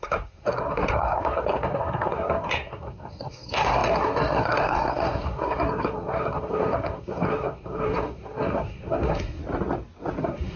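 A light-up ball rolling around a plastic circuit-track cat toy, a steady hollow rumble with a sharp knock about three and a half seconds in.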